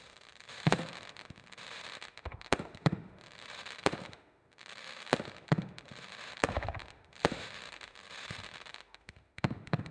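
Aerial fireworks bursting overhead: about a dozen sharp bangs at irregular intervals, roughly one a second, some in quick pairs. Between the bangs there is a hissing crackle from the bursting stars, which thins out near the end.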